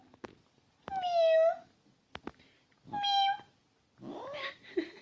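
Domestic cat meowing: short, high meows about a second in and about three seconds in, the first the loudest, then a rougher, noisier call rising in pitch near the end.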